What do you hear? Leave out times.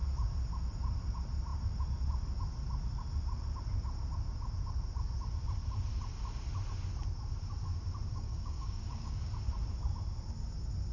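Outdoor ambience of insects droning steadily at a high pitch.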